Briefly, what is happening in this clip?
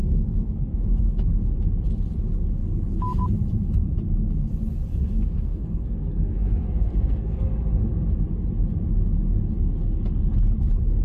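A car driving: steady low road and engine rumble with no sharp changes.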